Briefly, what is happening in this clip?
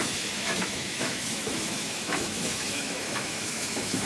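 BR Standard Class 9F steam locomotive 92214 starting away.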